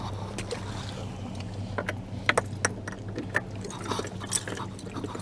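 Clicks, knocks and rattles of fish and gear being handled in a bass boat's livewell, ending with the hinged livewell lid being shut, over a steady low mechanical hum from the boat.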